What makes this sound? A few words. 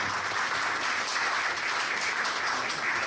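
applause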